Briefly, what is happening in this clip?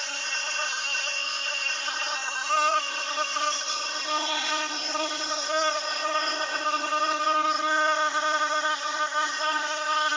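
Modern M-2850 plunge router running with a 4 mm slotting bit, cutting letter grooves into a wooden board: a loud, steady whine.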